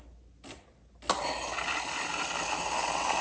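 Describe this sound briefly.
Philips Saeco Xelsis SM7685 espresso machine rinsing its milk carafe: a few light clicks.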